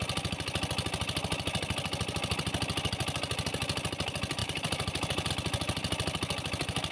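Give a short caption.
Pump engine running steadily at a constant speed, driving the high-pressure water jets and slurry hoses.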